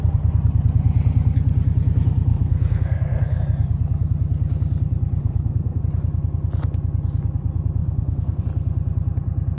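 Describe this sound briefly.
Engine of a John Deere Gator XUV utility vehicle running steadily.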